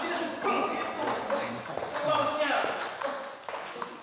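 Table tennis balls being struck by bats and bouncing on the tables, with several rallies going at once: an irregular stream of sharp pocks. Voices talk in the background.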